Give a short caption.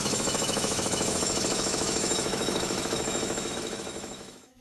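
Pneumatic jackhammer breaking up a concrete floor.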